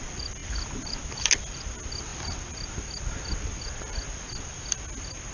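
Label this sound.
cricket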